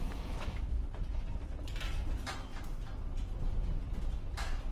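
Steady deep rumble of a minibus running, heard from inside the cabin, with a few short swishing or rattling noises over it.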